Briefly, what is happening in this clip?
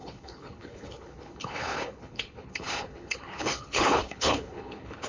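A person eating wide flat noodles in spicy chili oil at close range.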